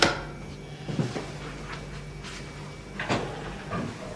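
Knocks and clunks of handling at an open refrigerator: one sharp knock about a quarter-second in, then softer ones about a second in and again past three seconds.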